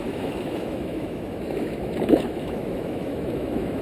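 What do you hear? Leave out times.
Rushing water of a shallow creek riffle, growing steadily louder as the kayak runs into the broken water, with a few light knocks.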